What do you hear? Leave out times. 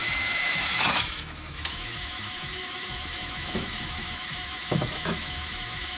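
LEGO Mindstorms EV3 robot's motors whining through their gears as they drive its crane-style attachment arm, built with a turntable and a linear actuator.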